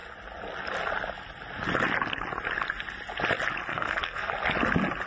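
Ocean surf washing over a camera at the waterline: churning, splashing water that eases briefly, swells again about one and a half seconds in, and cuts off suddenly near the end.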